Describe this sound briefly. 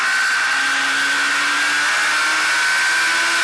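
Race car engine at racing pace, heard from a camera mounted on the car's hood.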